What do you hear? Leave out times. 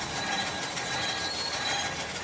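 Milling machine cutting gear teeth into a cast iron gear with a disc-type gear form cutter.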